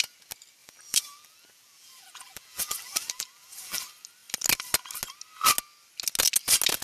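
Marking gauge scoring the edge of an ash lid to mark out hinge recesses: faint, scattered scratches and small clicks, coming thicker and louder near the end.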